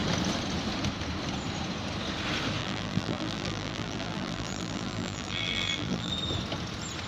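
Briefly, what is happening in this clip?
Running noise of a moving bus heard at an open window: a steady engine drone and road noise.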